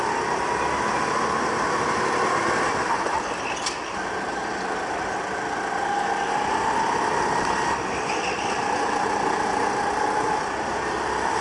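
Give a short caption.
Go-kart engine heard from on board.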